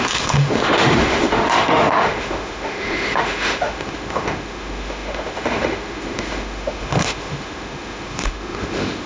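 Handling noise of a PC power supply being slid out of a metal open-air case: scraping and rustling with small knocks at first, then scattered sharp clicks about seven and eight seconds in, and a cluster of knocks near the end.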